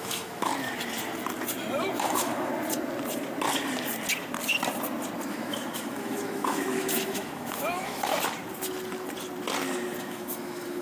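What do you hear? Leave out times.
Tennis ball struck with rackets in a forehand rally on a hard court.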